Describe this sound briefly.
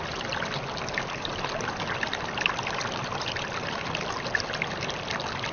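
Shallow stream running over rocks: a steady rush of water with many small splashes and trickles through it.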